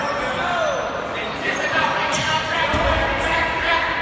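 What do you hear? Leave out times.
Basketball being dribbled on a hardwood gym floor during a game, with sneakers squeaking and players and spectators shouting, all echoing in a large gymnasium.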